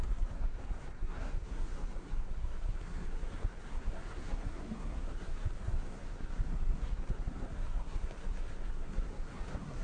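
Wind buffeting the microphone over choppy water lapping at a small skiff. About nine and a half seconds in, a steady low motor hum comes in.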